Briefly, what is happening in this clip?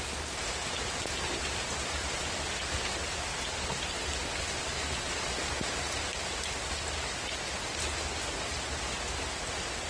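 Steady rain falling on palm fronds and broad leaves: a constant hiss dotted with the taps of single drops, a few of them louder.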